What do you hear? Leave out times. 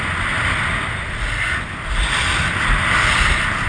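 Skis hissing and scraping over snow through turns, with wind rumbling on the microphone.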